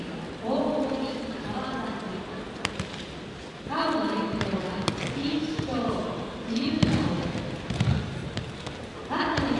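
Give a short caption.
Aikido practitioners' bodies thudding onto tatami mats as they take falls from throws, scattered irregular impacts. A voice speaks over them, echoing in the large hall.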